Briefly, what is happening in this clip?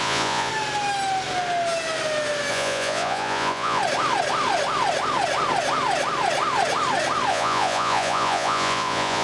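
Fire engine's siren heard from inside its own cab, switching between a fast yelp and a slow rising-and-falling wail.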